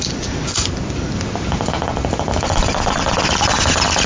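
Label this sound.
bong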